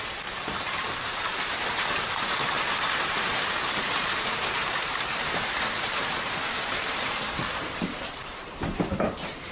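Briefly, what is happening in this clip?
Steady rain falling.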